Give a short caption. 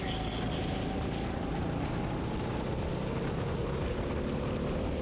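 Racing kart running at speed, heard from the driver's seat: a steady drone under rushing wind on the microphone. Its pitch drops into the slow corner and climbs again on the straights, with three short high squeals along the way.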